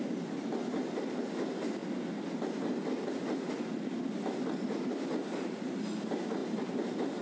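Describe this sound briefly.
Wagons of a container freight train rolling past on the rails: a steady, continuous rumble of steel wheels on track.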